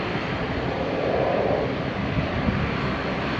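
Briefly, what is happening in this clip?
De Havilland Canada Dash 8-400 turboprop running as it taxis.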